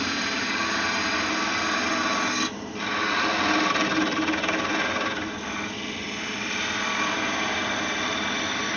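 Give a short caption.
WoodRiver parting tool cutting into a small piece of spinning maple on a wood lathe, parting it off at a slight upward angle: a rasping cut that comes and goes in spells over the lathe's steady running. Later the cutting stops and only the lathe runs on, with one short rising squeak.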